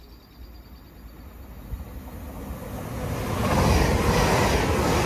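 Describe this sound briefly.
TransPennine Express Class 802 passenger train approaching and passing at speed.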